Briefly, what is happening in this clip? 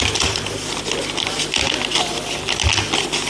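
Paper rustling and crinkling as ballot papers and envelopes are handled, with many short rustles and small knocks.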